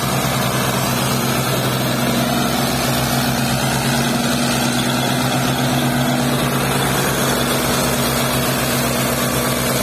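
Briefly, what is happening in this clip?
Diesel engines of two Fiat/New Holland tractors running steadily under heavy load, chained in tandem to drag a loaded sugarcane trolley out of a field.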